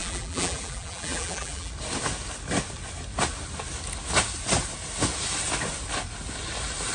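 Irregular crackling and rustling from the foil-lined tent floor mat and dry grass as a baby monkey crawls over them and a man shifts on the mat, over a steady low hiss.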